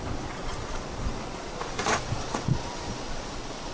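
Two light clicks, one just after two seconds in and a smaller one about half a second later, from hands moving a pen and ruler over foam board on a cutting mat, over a steady background hiss.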